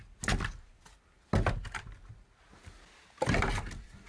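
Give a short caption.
Broom sweeping a wooden plank floor in quick repeated strokes, with footsteps and knocks on the boards.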